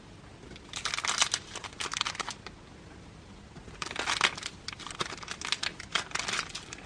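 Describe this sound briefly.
Plastic piping bag crinkling and rustling in the hands as kinetic sand is squeezed and pulled out of it, in several spells of handling with short pauses between.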